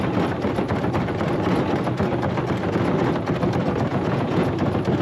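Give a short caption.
A small wheat threshing machine running steadily as wheat is fed into its hopper: a continuous, even mechanical rattle and clatter.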